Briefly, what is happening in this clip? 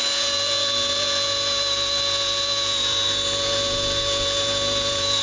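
RC ERA C190 electric scale helicopter hovering.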